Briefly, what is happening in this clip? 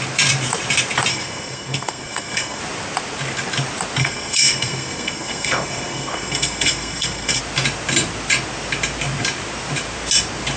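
Small brass gauge fittings and a glass sight tube being handled and fitted onto a copper model boiler: irregular light metallic clicks and taps, with a faint low hum behind.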